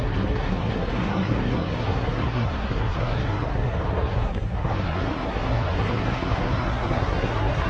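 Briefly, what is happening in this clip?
Loud, steady wind noise buffeting the microphone of a skier's camera at racing speed, mixed with the hiss of skis running over groomed snow.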